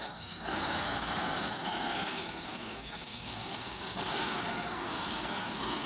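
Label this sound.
torch flame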